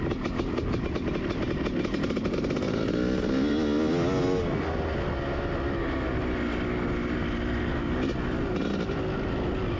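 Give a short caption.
Honda CR500 two-stroke single-cylinder engine revving under way on a dirt bike, its pitch rising and falling with the throttle.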